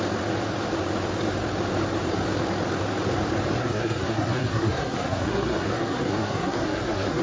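Steady low mechanical hum under an even hiss, with no change in level.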